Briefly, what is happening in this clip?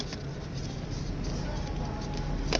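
A sheet of paper being folded and creased by hand: soft rustling broken by a handful of sharp paper crackles at irregular moments.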